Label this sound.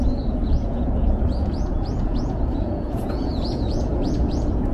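bird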